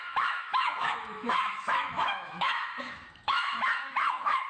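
Cairn terrier barking in a rapid run of short, sharp barks, about two or three a second, with a brief pause about three seconds in.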